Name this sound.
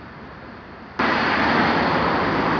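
traffic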